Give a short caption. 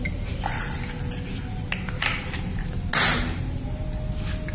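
Large plastic toy building bricks clicking and knocking together as they are pressed on and pulled apart.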